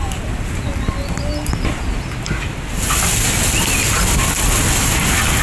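Open wood fire hissing, with scattered sharp crackles, coming in about halfway through. Before that, only faint ticks and a few faint chirps.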